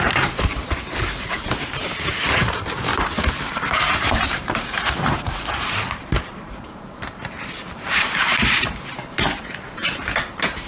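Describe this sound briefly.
Cardboard box and packaging of a toy LCD writing tablet being handled and opened: rustling and scraping with a few sharp knocks.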